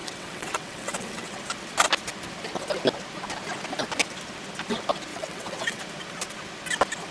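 Irregular clicks and taps of metal utensils against a stainless steel bowl as boiled eggs are mashed and mixed with mayonnaise, over a steady low hum.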